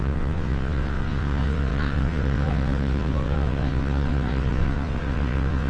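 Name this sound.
truck engine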